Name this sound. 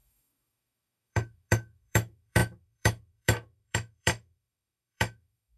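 hammer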